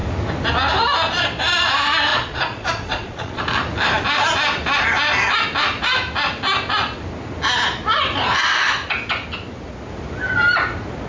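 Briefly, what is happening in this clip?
Pet macaws, a blue-and-gold and a scarlet, chattering in quick mumbled bursts of talk-like sounds, with a few brief pauses.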